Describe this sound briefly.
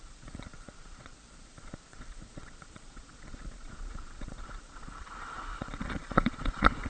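Skis scraping and chattering over packed snow, with a low rumble of wind and movement on a chest-mounted camera, under many small knocks.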